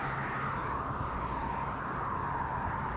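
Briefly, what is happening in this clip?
Road traffic passing: a steady noise of tyres and engines that swells and eases as vehicles go by.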